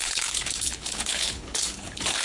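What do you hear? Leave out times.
Plastic wrapping crinkling and crackling as it is peeled in a long strip off an L.O.L. Surprise ball, with irregular crackles throughout.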